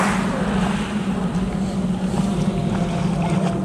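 A steady low drone with wind on the microphone, and a short rush of noise right at the start.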